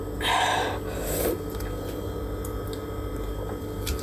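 A person's breathy exhale after gulping a fruit smoothie, a short sigh about half a second in followed by a softer breath, over a steady low hum.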